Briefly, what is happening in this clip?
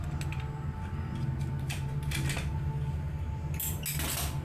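Scattered metallic clicks and knocks as a foot pump's metal barrel tubes and a pair of locking pliers are handled, with the pliers gripping a fitting at the barrel end. A steady low hum runs underneath.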